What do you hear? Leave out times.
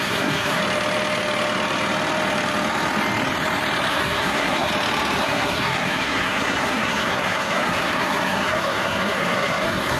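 Massey Ferguson 385 tractor's four-cylinder diesel engine running steadily, with a constant whine riding over it.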